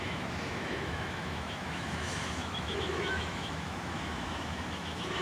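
Steady outdoor background noise with a few faint, high ticks now and then.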